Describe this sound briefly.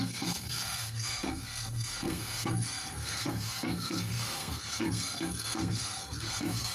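DIY direct-to-garment printer built on an Epson 1500W, running a print. First come several short motor hums with clicks between them as the mechanism moves.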